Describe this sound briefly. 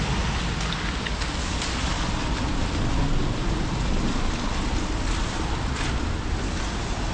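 Street ambience: a steady rumble of distant traffic and wind noise, with a few faint clicks.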